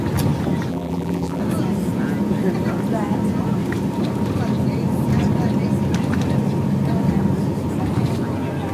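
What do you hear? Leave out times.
Steady low rumble of a tour coach's engine and road noise heard from inside the passenger cabin, with a thin steady whine and faint passenger chatter.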